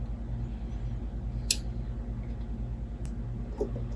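Wire cutters snipping through the thin sheet-metal frame of an iPad: one sharp snip about one and a half seconds in, then a couple of fainter clicks near the end. A steady low electrical hum runs underneath.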